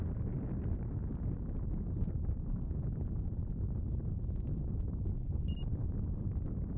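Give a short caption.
Wind buffeting the microphone: a steady, loud low rumble, with a few faint clicks scattered through it.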